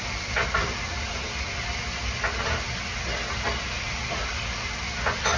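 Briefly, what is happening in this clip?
Scattered light clinks and knocks of kitchen items being handled during cleaning, over a steady hiss.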